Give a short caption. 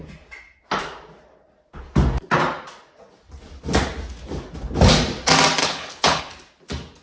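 Hand demolition of a framed-in closet with a pry bar: irregular knocks, cracks and bangs as boards and a wooden door panel are worked loose, some bangs much louder than the rest.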